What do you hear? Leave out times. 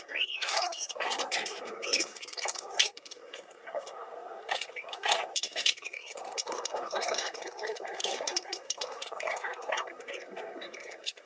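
Scraping, sharp clicks and short squeaks of metal and plastic fan parts and a screwdriver being handled as an old electric fan is taken apart.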